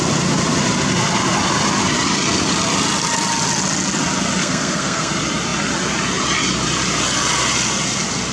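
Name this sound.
engine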